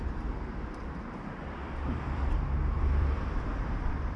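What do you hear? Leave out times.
Road traffic going by on a busy street: a steady rumble that swells as vehicles pass.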